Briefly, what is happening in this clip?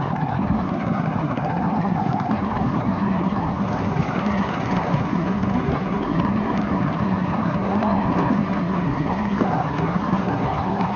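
Miniature railway locomotive and train running along the track, heard from the seat just behind the engine.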